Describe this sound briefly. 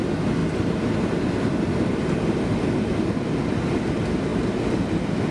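Steady, deep cabin rumble inside a Boeing 737-700 on approach, heard from a seat over the wing: the CFM56-7 engines and the airflow over the fuselage and extended flaps.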